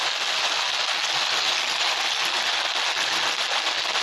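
Goat meat frying in oil and masala in a pan, sizzling steadily.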